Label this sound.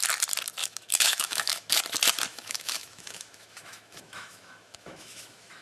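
card pack wrapper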